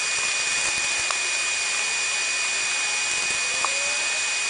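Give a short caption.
Steady hiss with a thin high whine, broken by a few faint clicks and taps from a hot glue gun and fabric being handled.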